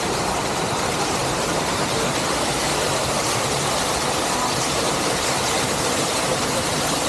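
Steady rush of a small waterfall pouring off a rock face and splashing into the river close by.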